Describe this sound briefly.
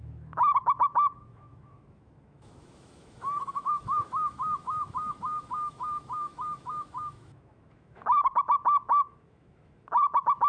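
Zebra doves (perkutut) calling.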